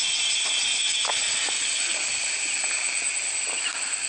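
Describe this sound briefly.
Insects buzzing in a steady high-pitched chorus, with a few short clicks and knocks.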